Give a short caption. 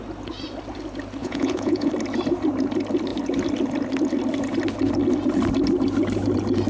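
Aquarium sponge filter bubbling: a steady stream of air bubbles gurgling up the lift tube, over a low steady hum.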